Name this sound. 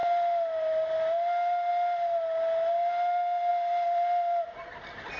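steam whistle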